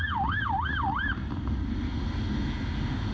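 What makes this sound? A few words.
siren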